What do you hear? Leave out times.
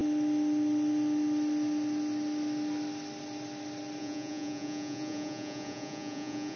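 Blue Elephant 2131 ATC CNC router's spindle running with a steady whine while the bit cuts into an acrylic sheet, the cutting noise rising and falling as it moves.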